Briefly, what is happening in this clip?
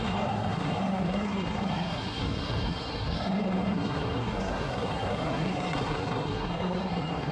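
Go-kart running at speed around an indoor track, heard from the driver's seat: a steady motor hum that swells and eases through the corners, with the rush of the tyres on the smooth concrete floor.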